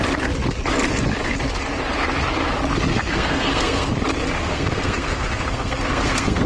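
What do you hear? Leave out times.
Mountain bike descending a rocky trail at speed: wind rushing over the GoPro's built-in microphone, with the bike clattering over rocks in many small knocks.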